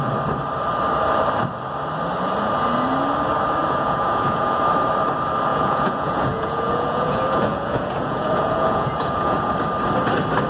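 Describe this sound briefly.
R32 subway car pulling away from an elevated station and gathering speed, with steady wheel-on-rail rumble.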